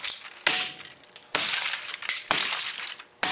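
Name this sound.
hammer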